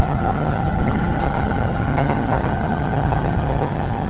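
Interior of a moving equipment-renewed E231 series train: the Hitachi IGBT-VVVF inverter and traction motors give a steady whine rising slowly in pitch as the train accelerates. Under it runs the rumble of wheels on rail, with a few faint rail-joint clicks.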